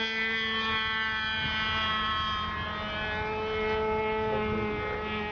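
Tower .75 two-stroke glow engine of an RC airplane in flight, turning a 12x6 propeller: a steady, high-pitched buzz whose pitch wavers only slightly as the plane passes overhead.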